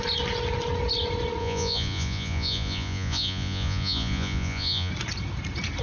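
A phone's ringback tone plays from the handset, stopping about two seconds in and starting again at the very end, while a small bird chirps over and over, a short falling chirp a little more often than once a second, over a low background rumble.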